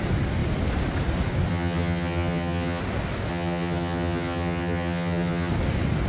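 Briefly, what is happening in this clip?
Sea surf washing and breaking against a rocky shore, swelling and easing gently, with wind rumbling on the microphone.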